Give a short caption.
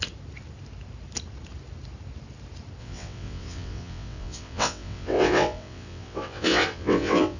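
Hands handling plastic containers and packaging over trays of slime.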